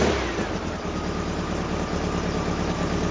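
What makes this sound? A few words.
car engine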